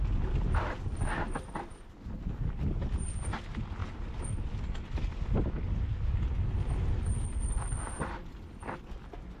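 Mountain bike ridden down a dry dirt trail, heard from a camera on the bike: a steady low rumble of wind and tyres on dirt, with short rattling scrapes over bumps several times through, easing off near the end.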